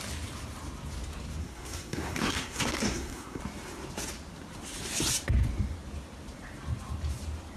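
Cats coming down a wooden staircase: a few soft scuffs of paws around two to three seconds in, then a single dull thump about five and a half seconds in as a cat lands close by.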